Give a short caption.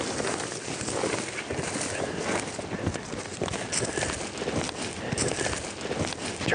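Footsteps of several people pushing through low, dry tundra brush, with a continuous crunching and rustling of twigs and leaves.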